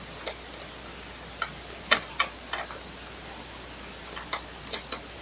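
Small, sharp plastic clicks and taps, about nine spread irregularly with the loudest pair about two seconds in, as a small wired sensor is handled and pressed against the plastic frame of a Canon PIXMA MG3510 inkjet printer.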